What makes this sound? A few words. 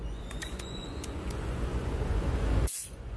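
airsoft pistol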